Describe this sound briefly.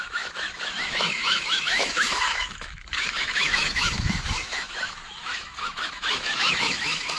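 A radio-controlled rock bouncer's electric motor and gear drivetrain whining, the pitch rising and falling quickly with the throttle as the wheels spin in loose sand, with sand being thrown. The sound breaks off briefly a few times.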